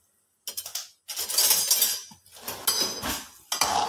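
Perforated steel spatula scraping and clinking against a kadhai, stirring peanuts frying in oil. After a brief silence there are several scraping strokes with sharp clicks.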